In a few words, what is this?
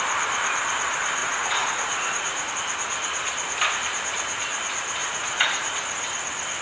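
cricket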